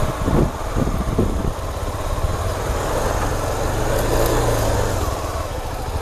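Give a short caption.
KTM motorcycle engine running as the bike rolls slowly, with a steady low rumble.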